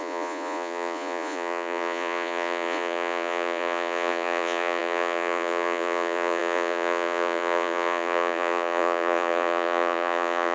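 JCB 3DX backhoe loader's diesel engine running steadily while the backhoe arm works, growing a little louder throughout.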